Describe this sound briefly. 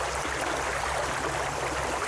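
Shallow river water rushing and burbling steadily over a rocky riffle.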